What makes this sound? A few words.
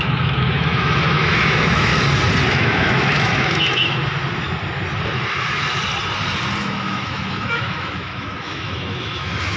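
traffic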